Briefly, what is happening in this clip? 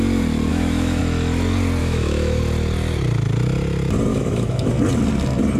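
Dirt bike engine being ridden along a trail.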